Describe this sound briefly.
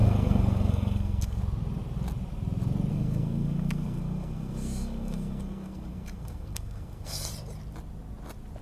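Close-miked chewing and sucking: river snails being sucked from their shells and chewed.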